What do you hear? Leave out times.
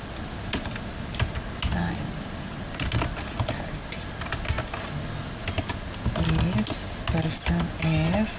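Typing on a computer keyboard.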